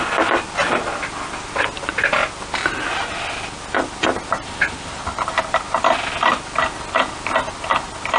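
Small sharp clicks and ticks of a T6 Torx precision screwdriver working the screws out of a hard drive's platter clamp. They are scattered at first and come more steadily, about two or three a second, in the second half.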